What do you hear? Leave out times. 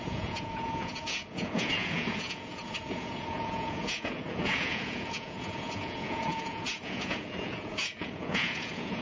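Forging-shop noise from a heavy power hammer working steel: sharp metallic blows at irregular spacing.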